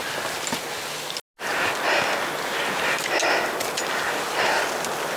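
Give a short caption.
Footsteps of hikers' boots on rock and loose scree.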